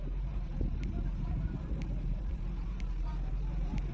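A motor vehicle's engine running steadily close by, a continuous low rumble, with faint voices in the background.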